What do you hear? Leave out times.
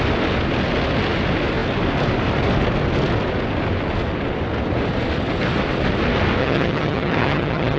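Mountain bike descending fast on a gravel forest track: tyres rumbling over the loose stones, with steady wind noise rushing over the body-mounted camera's microphone.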